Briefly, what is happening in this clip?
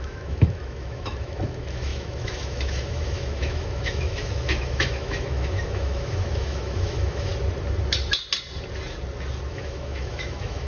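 Metal spatula scraping and turning fried rice in an iron wok, with a steady frying sizzle over a low rumble.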